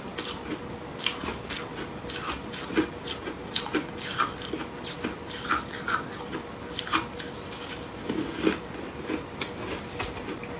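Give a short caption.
Chunks of ice coated in matcha and milk powder being bitten and chewed: irregular crisp crunches and crackles, with a few louder cracks.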